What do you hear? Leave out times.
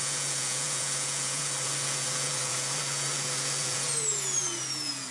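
An Aerus Electrolux upright vacuum cleaner's motor runs at a steady pitch.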